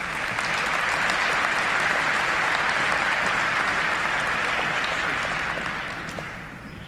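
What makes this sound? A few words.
applause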